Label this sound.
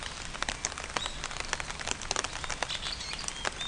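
rain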